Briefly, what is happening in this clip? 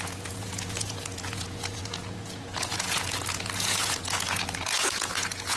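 Clear plastic wrapping around a rolled diamond-painting canvas crinkling as it is handled.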